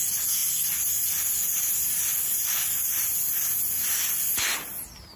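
Air hissing out of an unscrewed valve connector on an inflatable tent's air beam as the beam deflates. A sharp click comes about four and a half seconds in, and the hiss dies away soon after.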